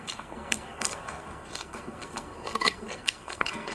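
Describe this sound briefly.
Close-up eating sounds: chewing, wet mouth clicks and lip smacks, with fingers squishing rice and curry on clay plates.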